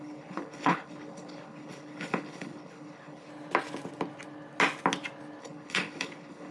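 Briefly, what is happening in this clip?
A wide straight chopping blade with a wooden handle pressed down through soft doughnuts, knocking against a plastic cutting board in about a dozen irregular chops. A faint steady hum lies underneath.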